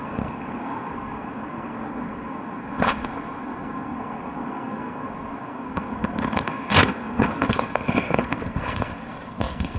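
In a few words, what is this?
knocks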